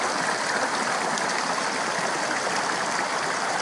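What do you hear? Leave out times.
Small mountain creek running over rocks, a steady rush of flowing water with trickling from a little cascade.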